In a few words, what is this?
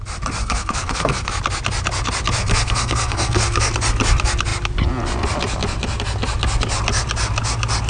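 spray bottle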